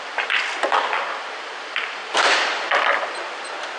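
Pool balls clicking: the sharp ball-on-ball and cue-tip clicks of play on a 9-ball table, several in quick succession, with a slightly longer rattle about halfway through.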